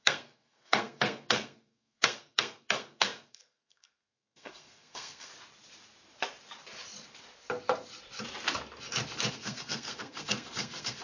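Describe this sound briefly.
Chisel being struck into pine across the grain, in quick runs of sharp knocks with short pauses, chopping out a trench.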